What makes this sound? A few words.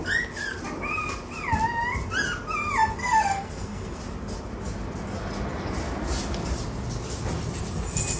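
puppy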